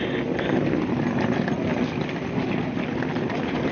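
Wheels of several trolley suitcases rattling over a rough dirt and gravel path, a steady rumble mixed with footsteps.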